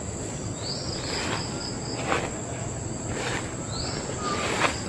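Steady high-pitched insect drone with a few short rising chirps over it, and faint rustling steps through leafy undergrowth.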